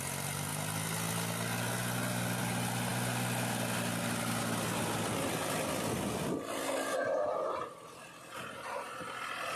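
Mahindra 265 DI tractor's three-cylinder diesel engine working under load as it pulls a fully loaded soil trolley. The engine runs loud and steady for about six seconds, then turns quieter near the end.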